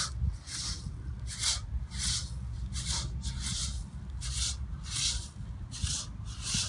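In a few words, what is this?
exercise swing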